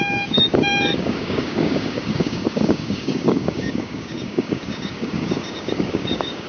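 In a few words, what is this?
metal detector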